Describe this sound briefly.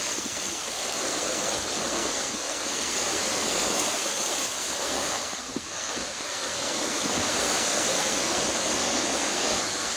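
Storm wind of about 40 mph, gusting to 60, rushing through palm fronds in a continuous rush that swells and eases with the gusts.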